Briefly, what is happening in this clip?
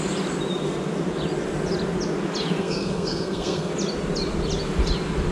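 Honeybees buzzing around an opened hive, a steady hum.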